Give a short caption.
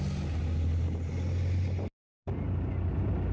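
A car driving along a rough road, heard from inside the cabin: a steady low engine and road hum under a wash of tyre and wind noise.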